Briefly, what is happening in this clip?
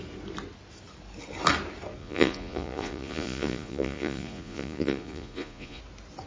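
Crunching and chewing of dry chunks of white clay, in irregular sharp crunches, with chunks rattling in the bowl as fingers pick through them.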